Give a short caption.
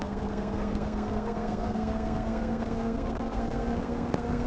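Kawasaki Z800 inline-four engine at highway speed, its note climbing slowly under load.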